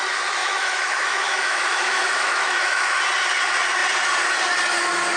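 London Midland Class 350 electric multiple unit passing close at speed: a steady whine from its traction equipment over wheel and rail rush. Near the end a diesel freight locomotive's low engine note comes in as it approaches.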